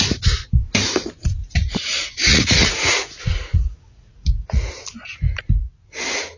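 Handling noise from a handheld phone being swung around: an irregular run of low thumps with loud rustling, breath-like bursts over them.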